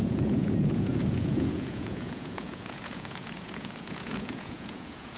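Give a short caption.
Thunderstorm.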